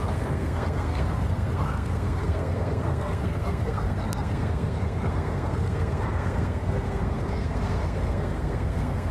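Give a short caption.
A boat's engine running steadily with a loud, low drone, heard from on board the moving boat, with people talking over it.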